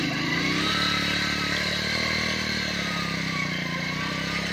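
Motorcycle engine revving up over the first second, then running steadily under load while dragging a bamboo ladder harrow through wet paddy mud, with a wavering whine.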